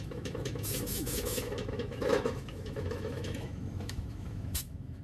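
Dirt being scrubbed off a Yamaha Sniper 150's fuel tank: a steady scraping noise, with louder bursts about a second in and twice near the end.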